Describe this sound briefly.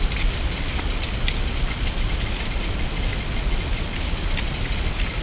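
Mule walking on a dirt trail: faint, soft, irregular pats and ticks of hooves and tack over a low steady rumble.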